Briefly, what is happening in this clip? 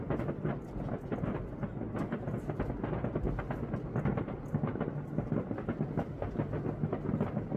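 Fireworks display: shells bursting in quick succession, so close together that they blur into one continuous sound of booms and crackles.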